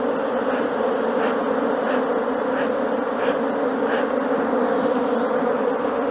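Honeybees buzzing in large numbers around an opened hive, a steady droning hum.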